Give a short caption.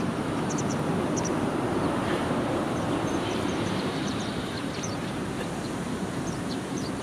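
Steady outdoor background noise, a low hum of distant traffic and wind, with scattered faint high bird chirps.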